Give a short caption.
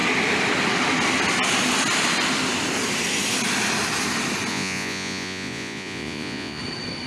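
Locomotive-hauled Intercity passenger train running into the platform at speed, with a loud rumble of passing coaches.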